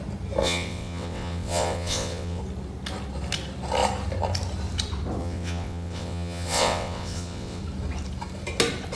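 Stainless steel cooking pot handled by a small child's hands: faint, irregular metal clinks and knocks, a sharper one near the end.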